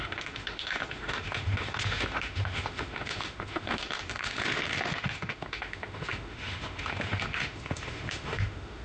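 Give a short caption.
Kitchen dishes and utensils clinking and knocking while a sandwich is put together.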